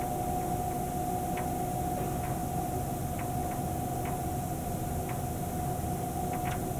Grevenbroich, Germany - Rotation tones inside the wind generator
Recorded with a contact microphone this is the sound inside the metal tower of the wind generator. The wind is strong and the propeller at the top turns quite fast.
2 November 2012, ~16:00